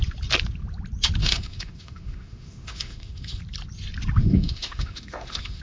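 Wet mud and shallow water sloshing and squelching as a man wades and works a long probing stick into a flooded mud-crab burrow, with scattered short splashes and clicks over a steady low rumble. The loudest moment is a low sloshing burst about four seconds in.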